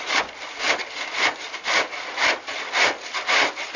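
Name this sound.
snow shovel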